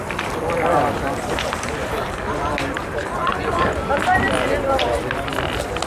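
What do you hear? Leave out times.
Indistinct background voices, with a few short sharp clicks.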